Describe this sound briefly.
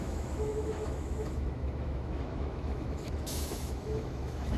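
Locomotive-hauled passenger coaches rolling slowly past: a steady low engine drone and wheel rumble on the rails.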